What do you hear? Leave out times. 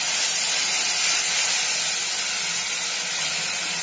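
Wet ground gravy paste sizzling loudly as it hits hot oil and spices in an aluminium kadai, breaking into sizzle as it goes in and frying steadily as it is stirred.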